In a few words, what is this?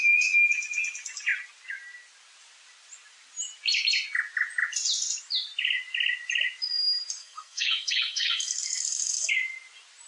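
songbird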